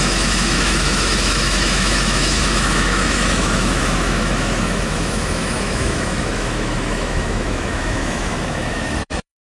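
Helicopter's turbine and rotor running on the ground just after landing, slowly winding down: a high whine falls in pitch and the overall noise gradually eases. The sound cuts out for a moment near the end.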